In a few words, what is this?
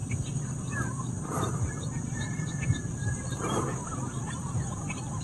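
duck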